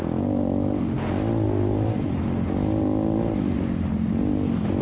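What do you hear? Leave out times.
Pit bike engine being ridden hard, revving up and down over and over, its pitch rising and falling with the throttle. A few knocks break in here and there.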